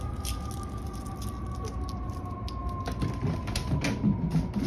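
Scattered light taps and clicks of a cat's paws and claws on a hardwood floor as it chases and bats a candy wrapper, with a few louder taps and soft thumps in the second half.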